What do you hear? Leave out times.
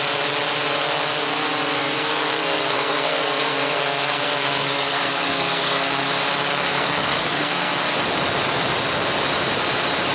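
Onboard sound of a coaxial eight-rotor MikroKopter multicopter (Koax-Quadro X8): its electric motors and propellers whirring steadily, several pitches shifting as the motors change speed.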